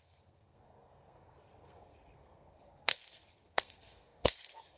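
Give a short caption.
A 5.5-foot, 12-plait waxed bullwhip with a shot-loaded core being test-cracked.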